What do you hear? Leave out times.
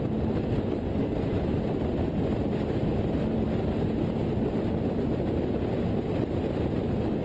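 Honda S2000 four-cylinder engine in an open-cockpit Westfield clubman car running hard on track, heard onboard over heavy wind noise.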